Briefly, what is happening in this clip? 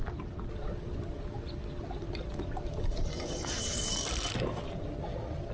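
Fishing rod and reel being handled.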